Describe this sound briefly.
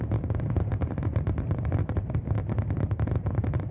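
Rapid-fire barrage of aerial firework shells bursting.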